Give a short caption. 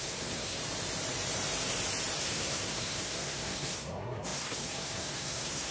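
Compressed-air spray gun hissing steadily as clear coat is sprayed onto a car's panels.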